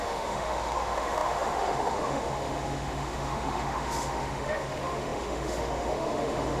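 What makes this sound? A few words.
vehicle engine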